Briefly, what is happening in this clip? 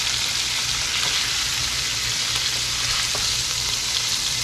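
Chopped onion, garlic and chicken pieces sizzling in oil in a nonstick pan, a steady hiss, with a few faint clicks of a silicone spatula against the pan.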